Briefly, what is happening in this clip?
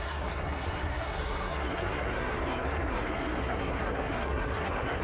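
Jet airliner approaching.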